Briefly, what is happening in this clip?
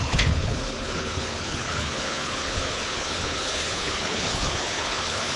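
Steady hum and rushing hiss of hot-water washing equipment running.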